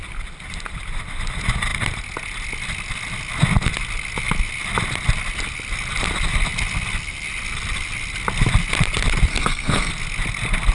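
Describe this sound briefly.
Mountain bike riding over rough, rocky trail, recorded by a GoPro riding on the bike: a steady rumble of tyres on rock and gravel with frequent knocks and rattles as the bike hits bumps. Wind noise on the microphone adds to the rumble.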